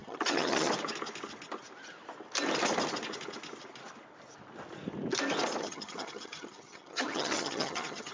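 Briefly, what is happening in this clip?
Pull-start attempts on a Honda GV160 lawn mower engine.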